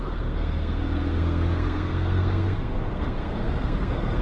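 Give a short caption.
Motorcycle engine running under way, heard from the rider's seat with wind and road noise. Its note holds and climbs a little.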